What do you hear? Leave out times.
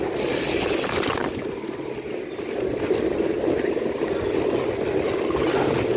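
Road noise heard from a moving bicycle: a steady rush of wind and tyres.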